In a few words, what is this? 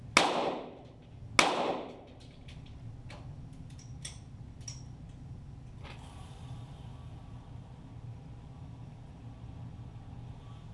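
pistol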